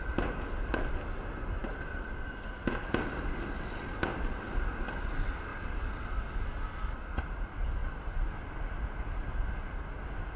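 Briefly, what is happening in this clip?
Aerial firework shells bursting.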